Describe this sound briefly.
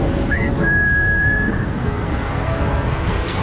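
Wind buffeting the microphone over beach surf, a steady rushing noise.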